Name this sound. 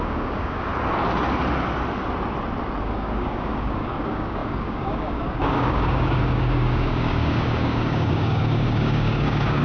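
car engine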